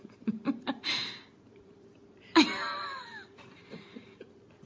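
A few soft clicks, then a loud breathy laugh from a person about two and a half seconds in, falling in pitch.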